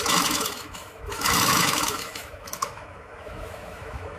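Sewing machine stitching piping onto fabric in two short runs of about a second each, then stopping, with a couple of light clicks shortly after.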